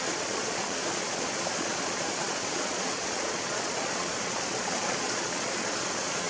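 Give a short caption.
Mountain stream running over rocks and shallow riffles: a steady, even rush of water with a lot of hiss in it.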